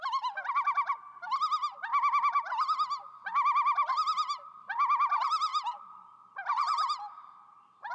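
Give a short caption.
A black house cat chattering.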